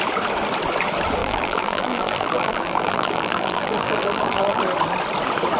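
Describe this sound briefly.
Small, shallow mountain stream running and splashing over rocks: a steady babbling trickle.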